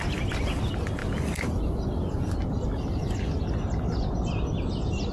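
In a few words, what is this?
bird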